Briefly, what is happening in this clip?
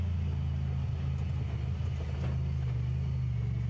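Honda Pioneer 1000-5 side-by-side's parallel-twin engine running steadily while driving over a rocky trail, heard from inside the cab, with scattered knocks and rattles as it goes over rocks.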